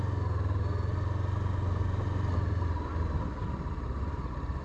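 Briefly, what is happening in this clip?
Street sport bike's engine running steadily as it rides along a grassy trail, a constant low hum with a steady higher whine over it.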